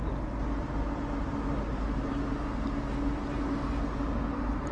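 Wind rumbling on the microphone, with a steady hum underneath.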